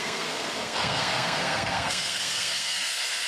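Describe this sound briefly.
Steam locomotive standing at a platform, letting off steam in a loud, steady hiss.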